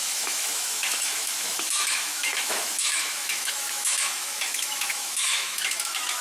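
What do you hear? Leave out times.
Hand wrench on a car's wheel lug nuts: rapid metallic clicks and clinks as the nuts are given a final tightening by hand.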